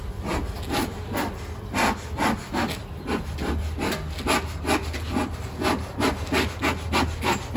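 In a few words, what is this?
bee smoker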